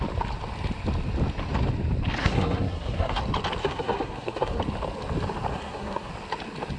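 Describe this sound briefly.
Wind noise on an action camera's microphone as a mountain bike rides down a rough forest dirt trail, with the steady rumble and rattle of the bike over the ground. Now and then there is a sharp knock from a bump.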